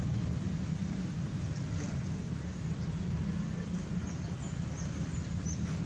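Outdoor ambience: a steady low rumble of background noise, with a few faint high bird chirps about two-thirds of the way through.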